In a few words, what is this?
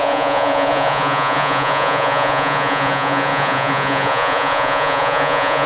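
blender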